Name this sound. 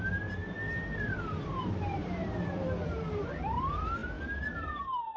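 siren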